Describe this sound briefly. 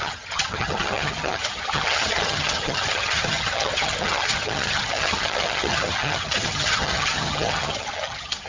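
Children playing in a swimming pool: continuous water splashing and sloshing, with many short, sharp splashes.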